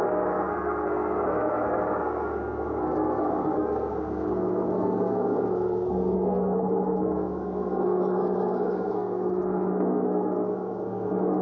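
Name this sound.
gong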